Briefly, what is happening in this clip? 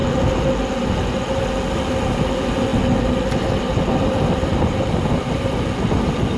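Steady rush of wind over the microphone of a camera on a racing bicycle at speed.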